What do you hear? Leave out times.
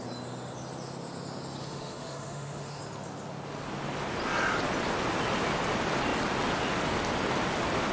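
Shallow snowy mountain stream rushing over rocks.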